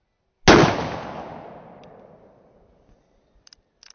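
A single shot from a Pietta 1860 .44 calibre snub-nose black-powder percussion revolver, loaded with a mild 25-grain charge and a round ball, with its report ringing off for a second or so. A few faint clicks follow near the end.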